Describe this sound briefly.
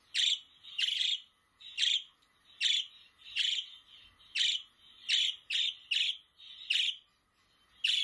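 Budgerigars chirping.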